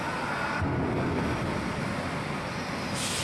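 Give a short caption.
Heavy military trucks and tank-transporter trailers maneuvering.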